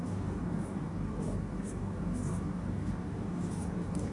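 Marker pen writing on a whiteboard: a quick series of short, scratchy strokes.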